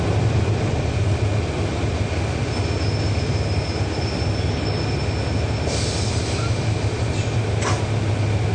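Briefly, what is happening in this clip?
Interior of a NABI 40-SFW transit bus under way: steady low rumble of its Cummins ISL9 diesel engine and road noise.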